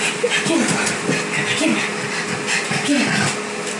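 Pug making a string of short vocal noises, several in four seconds with the loudest about three seconds in, worked up over a ball toy.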